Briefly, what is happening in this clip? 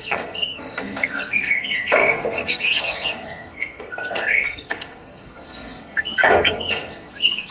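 Many songbirds in an aviary chirping and singing over one another, a dense chorus of short calls and trills with no letup.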